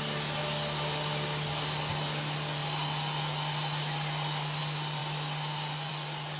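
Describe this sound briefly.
Night-time tropical forest insect chorus.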